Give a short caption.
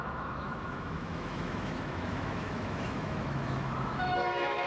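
Steady traffic and rail-corridor rumble.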